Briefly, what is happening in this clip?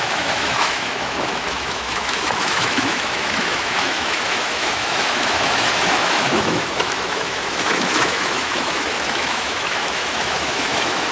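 Sea waves washing against the shore.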